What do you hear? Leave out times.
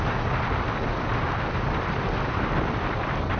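Wind rushing steadily over the microphone at riding speed on a 2014 Honda CBR500R, with the bike's 471 cc parallel-twin engine running beneath it at a constant pace.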